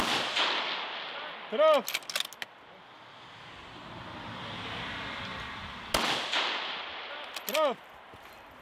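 Two shots from a scoped bolt-action precision rifle about six seconds apart, each with a long rolling echo. A second or so after each shot comes a brief cluster of sharp clicks and a short ringing tone.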